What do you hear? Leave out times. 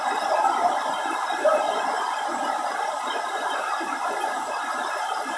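Waterfall's steady rushing noise.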